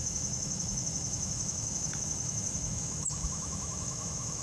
Noyack, NY, USA - Feed the Birds
The birds are friendly, so I recorded them arriving and feeding out of my hands.